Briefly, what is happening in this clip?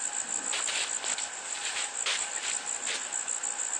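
Steady, high, rapidly pulsing chirring of insects, with scattered crunches and knocks of footsteps on dry leaf litter and wooden poles being handled.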